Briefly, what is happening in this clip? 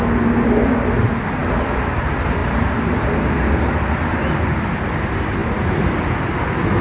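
Steady rumble of distant city traffic.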